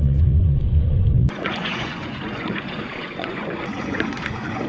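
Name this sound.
pool water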